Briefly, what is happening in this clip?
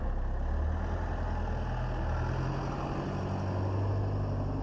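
A four-wheel-drive vehicle's engine running as it drives slowly along a muddy dirt track, growing steadily louder as it approaches.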